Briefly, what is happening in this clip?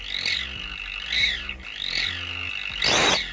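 Homemade whistle exhaust tip ('suos' turbo-jet whistle) on a Daihatsu Gran Max pickup, its side holes covered with aluminium foil so the gas leaves only through the centre hole. It whistles as the engine is blipped.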